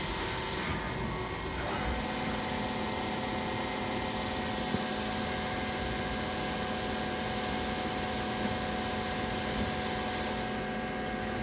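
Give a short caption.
DMG Gildemeister CTX 410 CNC lathe machining a long bar under coolant: a steady machine whine made of several held tones over a hiss of coolant spray.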